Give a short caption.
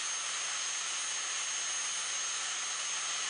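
Angle grinder winding down.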